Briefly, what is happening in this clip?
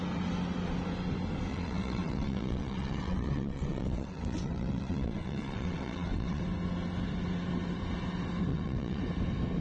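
Kubota DC-70 Plus combine harvester's diesel engine and threshing machinery running steadily while harvesting rice, a constant hum over a dense mechanical rumble.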